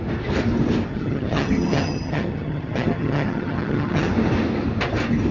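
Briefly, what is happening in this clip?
Freight train hauled by a GBRF Class 66 diesel rolling through, its wheels clicking over rail joints in a quick, uneven series over a steady low rumble.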